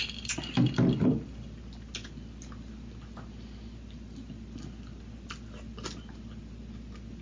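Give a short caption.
Close-miked eating of seafood boil by hand: chewing and sucking at crab shells and fingers, with scattered small clicks of shell.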